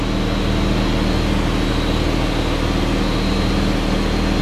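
Steady machine hum: a constant low drone with an even hiss over it, like a fan running, with no change in it throughout.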